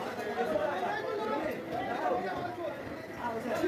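Indistinct chatter of people talking, voices overlapping.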